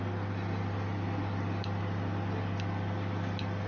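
A steady low electrical or machine hum with a few faint clicks. It cuts off suddenly near the end.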